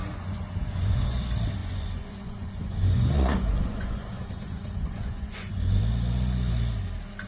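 Daihatsu Terios 4x4's engine revving hard and easing off three times as it climbs a soft sandy rise, its wheels spinning in the loose sand.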